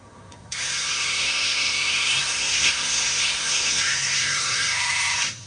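Electric hair clipper buzzing steadily as it shaves a head, switched on under a second in and cutting off about five and a half seconds in.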